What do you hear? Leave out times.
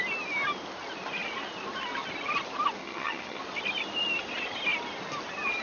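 Shallow rocky stream running and gurgling over stones, with bubbly splashing.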